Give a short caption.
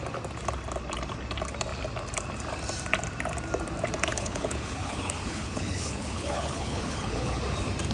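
Freshly pressed sesame oil trickling in a thin stream from the spout of a stone oil press (chekku) into a steel pot, over a steady low rumble from the wooden pestle grinding sesame paste in the stone mortar, with many small scattered clicks.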